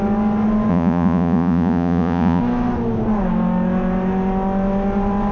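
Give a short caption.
Race car engine heard from inside the cabin, running hard throughout.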